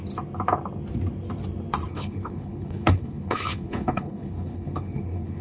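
Kitchen knife and cut celery sticks clicking and scraping on a stainless steel cutting board as the pieces are gathered up: irregular light clicks and knocks, one sharper knock a little past the middle.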